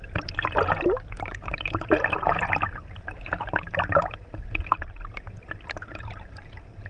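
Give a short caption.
An action camera is handled and plunged into the water.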